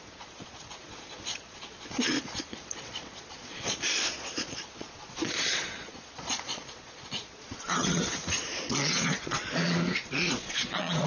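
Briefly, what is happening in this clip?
A Pomeranian and a pit bull play-fighting.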